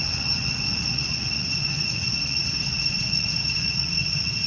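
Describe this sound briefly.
Steady, unbroken high-pitched insect drone with a low steady noise beneath it.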